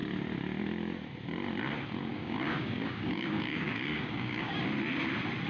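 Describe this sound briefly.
Several motocross bikes racing, their engines revving hard with pitch rising and falling over one another as the riders accelerate and shift.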